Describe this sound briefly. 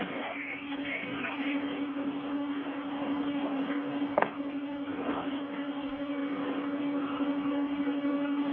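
Steady hum and hiss of an open spacewalk radio audio channel, with a constant low droning tone and a few faint clicks.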